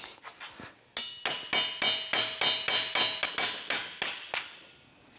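A hammer striking the handle of locking pliers clamped on a corroded ATV front hub: a quick, even run of about thirteen metal-on-metal taps with a ringing tone, about four a second. The taps start about a second in and stop a little over a second before the end, working loose a part the mechanic calls corroded solid.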